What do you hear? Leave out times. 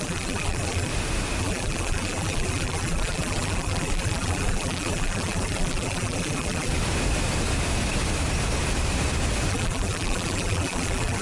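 Loud steady hiss with a low rumble that swells now and then, with a thin high whine running through it: the noise of an outdoor nest camera's microphone. No bird calls stand out.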